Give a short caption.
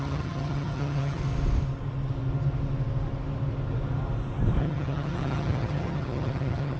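Electric hybrid car ferry under way: a steady machinery hum with several held tones over a low rumble.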